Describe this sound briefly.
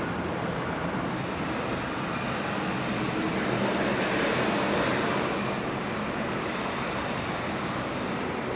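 Steady engine and vehicle rumble under a wash of noise.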